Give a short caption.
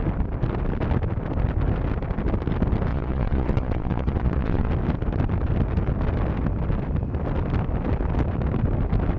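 Steady, loud wind buffeting on the microphone of a motorcycle-mounted camera at about 55 km/h, with the motorcycle's running and road noise underneath.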